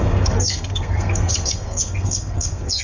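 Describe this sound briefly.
Cotton-top tamarins chirping: rapid runs of short, very high-pitched falling chirps in bouts.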